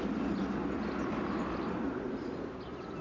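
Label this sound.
vehicle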